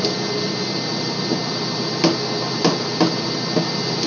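About five light clicks and taps in the second half, from a hex key and grip screw being handled and fitted at an AR-15 pistol grip, over a steady background hiss.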